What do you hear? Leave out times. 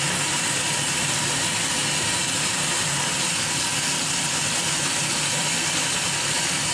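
Tap water running steadily into a sink while a bowl is washed out.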